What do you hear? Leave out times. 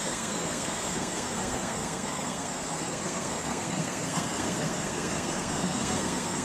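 Sea waves washing in and splashing against a rocky shore in a steady rush.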